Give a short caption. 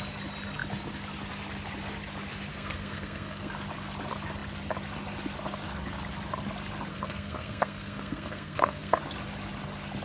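Water trickling and pouring steadily into a fish pond, over a low steady hum.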